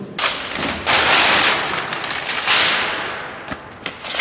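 Paper rustling as papers and hanging file folders in a metal filing-cabinet drawer are leafed through, coming in a few swells, with small ticks near the end.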